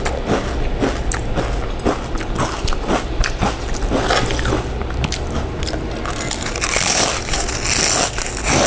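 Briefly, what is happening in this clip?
Close-miked chewing and crunching of crisp snack food.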